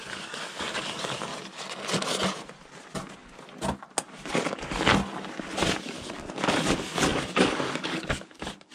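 Rustling and crinkling of a nylon backpack and clothing being handled, with scattered knocks and clicks of gear.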